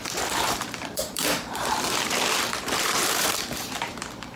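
Scissors cutting open a plastic poly shipping mailer, with the plastic crinkling and rustling in bursts. The loudest bursts come about one and a half seconds in and again a little past three seconds.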